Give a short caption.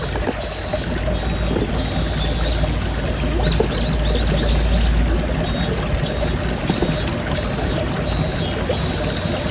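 Rural outdoor ambience.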